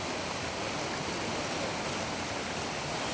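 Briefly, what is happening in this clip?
The Probiy waterfall on the Prut river: white water pouring over rock ledges in a loud, steady rush.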